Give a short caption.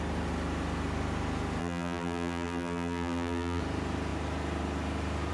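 Wood-Mizer LT40 Wide portable bandsaw mill running steadily, its engine humming while the band blade saws along a butternut log.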